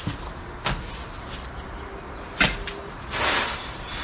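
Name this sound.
tarp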